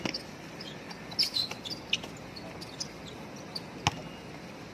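Basketball play on an outdoor court: scattered sharp thuds of the ball bouncing and striking, the loudest about four seconds in, with a few brief high-pitched squeaks around the middle.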